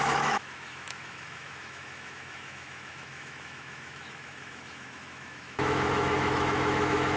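1996 Dodge Ram 2500's Cummins diesel engine idling steadily. About half a second in it drops suddenly to a faint, distant idle, then comes back loud near six seconds in.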